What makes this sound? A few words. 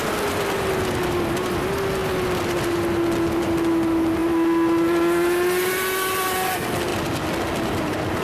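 motorcycle engine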